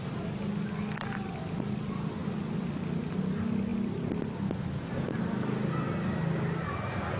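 A steady low engine-like hum, with a handful of sharp clicks and crackles as the foil sachet of engine treatment is handled, the first about half a second in and a cluster around the middle.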